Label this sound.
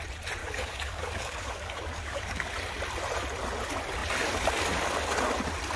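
river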